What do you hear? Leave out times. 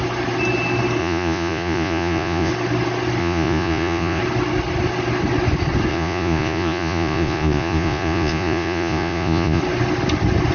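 Steady low hum of an electric stand fan motor running, unchanging throughout, with a few faint clicks.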